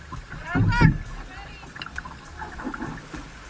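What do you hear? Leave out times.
Water sloshing around wading legs and an outrigger canoe hull.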